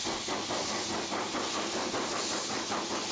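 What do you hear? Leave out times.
Slovenian Railways class 33 (ex-DRB class 52) 2-10-0 steam locomotive starting away, its open cylinder drain cocks hissing steadily.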